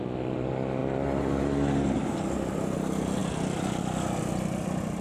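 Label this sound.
engine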